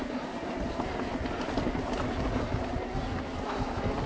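Specialized Turbo Levo e-mountain bike riding over a rocky dirt trail: a steady rumble and hum from the knobbly tyres, with light rattling and clicks from the bike over the bumps.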